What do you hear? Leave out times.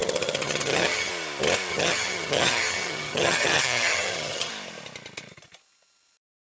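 Small gasoline engine revved hard several times, its pitch dropping after each blip of the throttle.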